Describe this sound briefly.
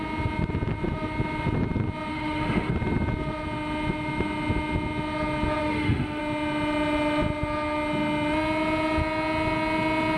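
RC plane's motor and propeller heard from the onboard camera, a steady whine with wind rushing over the microphone.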